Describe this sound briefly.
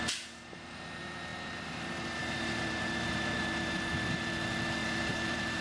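Ford F750 truck engine running at raised revs to drive the Swaploader SL240 hooklift's hydraulics, with a steady high whine over it, as the hook arm is raised.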